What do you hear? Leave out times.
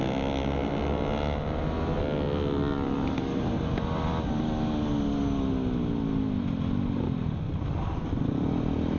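Yamaha WR155R's single-cylinder four-stroke engine under way, revving up through the gears and easing off again and again, its pitch climbing with each pull and dropping at each shift or closing of the throttle.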